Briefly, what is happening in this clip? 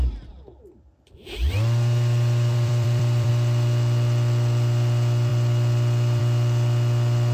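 Electric e-bike hub motor, driven by a sine-wave controller, spinning the wheel in the air with no load. A short burst of throttle spins it up and lets it fall away.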